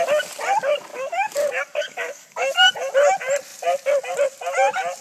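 Pack of hunting dogs giving tongue on a chase, a rapid, overlapping string of short yelping bays, several a second and from more than one dog.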